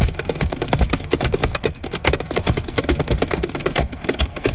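Hands drumming on a car's steering wheel and interior, a fast run of slaps and taps with low thumps under them.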